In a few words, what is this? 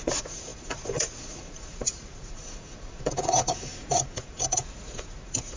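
sewing machine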